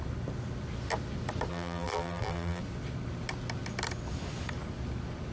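Scattered light clicks and knocks, about ten of them, as a plastic nursing mannequin's legs and gown are handled and positioned on a hospital bed, over a steady low hum.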